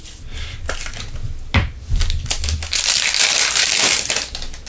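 Foil wrapper of a 2022 Topps Tribute baseball card pack crinkling as it is torn open, loudest about two and a half to three and a half seconds in.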